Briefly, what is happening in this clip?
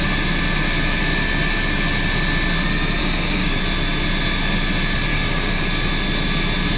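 Eurocopter BO-105 helicopter in flight, heard from inside the cabin.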